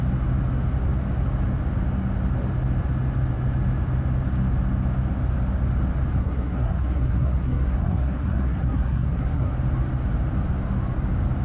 Novakova ulica, Maribor, Slovenia - corners for one minute
one minut for this corner: Novakova ulica 5